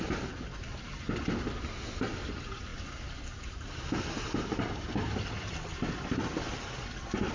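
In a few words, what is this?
footsteps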